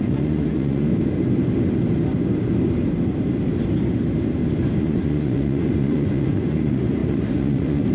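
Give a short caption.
Steady drone of a Boeing 737-800 airliner's twin jet engines and the rush of air over the fuselage, heard inside the passenger cabin during the climb after take-off, with a faint high whine held over it.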